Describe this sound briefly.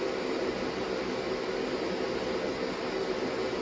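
Workbench ventilation fan running steadily: an even rushing noise with a low hum under it.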